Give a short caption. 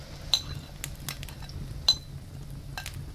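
Blended shallot, garlic, ginger and onion paste sizzling in a hot, oiled non-stick wok, with a utensil clicking and scraping against the pan at irregular moments as it is stirred.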